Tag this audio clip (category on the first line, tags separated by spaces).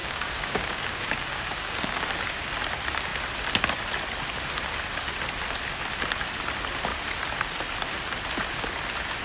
Soundscapes > Nature
field-recording gentlerain leaves nature rain